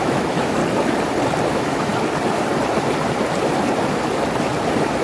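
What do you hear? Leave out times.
Mountain stream rushing and splashing over rocks in a small cascade: a steady, loud rush of water.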